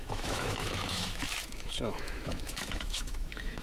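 Rustling and a few light clicks of scissors and materials being handled, with a rustle about a second in and scattered clicks in the second half.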